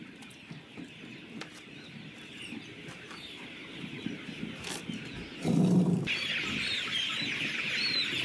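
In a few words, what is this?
chicks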